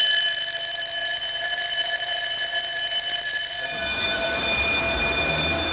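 Electric fire-station call-out bell ringing continuously. It starts abruptly and keeps a steady, even ring throughout. It is the alarm that summons the firefighters to the station.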